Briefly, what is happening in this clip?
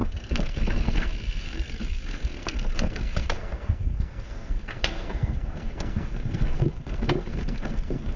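Mountain bike ridden over rough dirt singletrack and wooden trail features: tyre rumble with a steady clatter of chain and frame rattling over the bumps, and a high buzz in a few stretches.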